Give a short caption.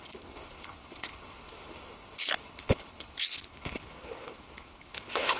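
A wrench clicking and clinking on metal in short bursts while the small 8 mm nut holding a generator's voltage regulator is undone. There are quiet stretches between the bursts.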